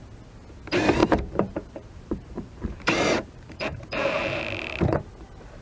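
Cordless drill driving screws into a boat-deck hinge: its motor runs in three short bursts, the last and longest about a second, with sharp clicks and knocks in between.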